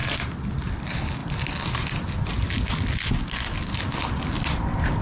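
Packing wrap being pulled, torn and crumpled off a wrapped table: a continuous run of irregular crinkling crackles.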